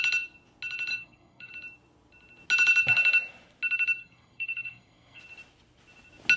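Smartphone alarm going off: rapid high-pitched beeps in repeated bursts, some loud and some faint. There is a rustle about halfway through and a sharp click near the end.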